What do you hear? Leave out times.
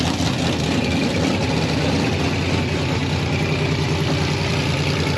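A vehicle engine running at a steady, even speed close to the microphone.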